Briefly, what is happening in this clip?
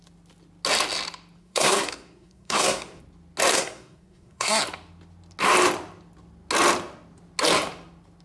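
Kitchen tongs stirring thick red lentil soup in a nonstick pot.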